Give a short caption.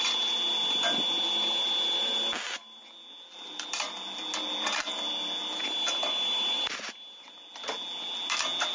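Scattered metallic clicks and clinks of small steel alignment tabs and locking clamps being handled and set against a sheet-steel forge body, over a faint steady high whine.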